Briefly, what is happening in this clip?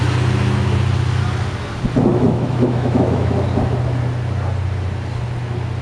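Rolling thunder rumbling.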